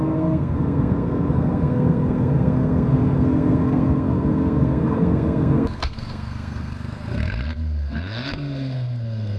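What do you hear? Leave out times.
A BMW i8's 1.5-litre turbocharged three-cylinder engine accelerating hard through the gears, heard from inside the cabin, its pitch climbing with two upshifts.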